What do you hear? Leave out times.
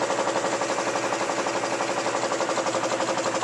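Tissue-paper converting machine running on a variable-frequency drive, its motor being sped up.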